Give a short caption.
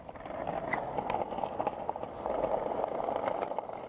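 Skateboard wheels rolling over brick paving.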